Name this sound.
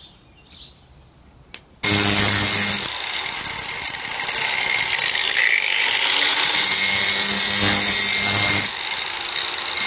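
angle grinder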